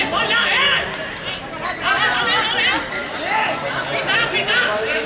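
Several spectators close by talking over one another: loud, indistinct chatter.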